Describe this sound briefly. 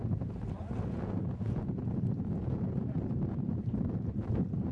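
Wind buffeting the camera microphone in a steady, loud rumble over open water.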